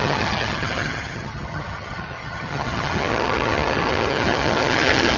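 Sea waves washing up the beach in two swells, the second louder near the end, with wind rumbling on the microphone.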